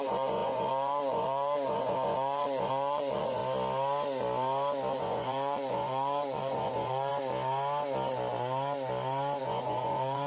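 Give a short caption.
Stihl 070 two-stroke chainsaw at full throttle, ripping lengthwise along an acacia log to mill a plank freehand.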